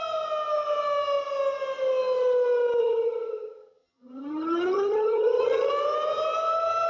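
Outdoor tornado warning siren: a steady tone that winds down in pitch over about four seconds, drops out briefly, then winds back up to its full pitch.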